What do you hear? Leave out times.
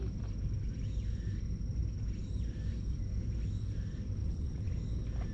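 A thin, steady high-pitched tone over a continuous low rumble.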